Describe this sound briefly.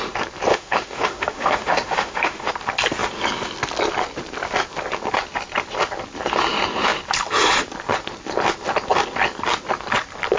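Close-miked chewing of a mouthful of japchae, soft glass noodles with vegetables and beef, with many small irregular mouth clicks throughout.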